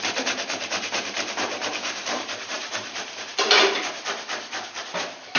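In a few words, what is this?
grater, frying food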